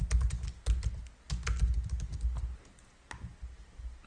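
Typing on a computer keyboard: a quick run of keystrokes for about the first two seconds, then a few separate clicks.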